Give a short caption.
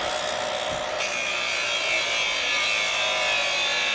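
Power chop saw cutting through steel angle: a continuous grinding noise.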